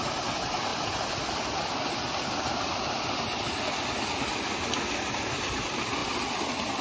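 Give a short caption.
A rocky creek running steadily over small cascades: an even, unbroken hiss of water.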